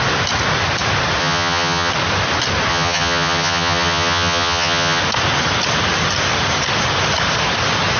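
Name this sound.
clicks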